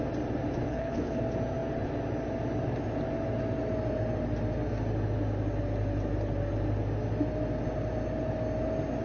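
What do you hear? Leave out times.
A vehicle engine running steadily under way, a low rumble with a steady whine above it that sags slightly in pitch now and then.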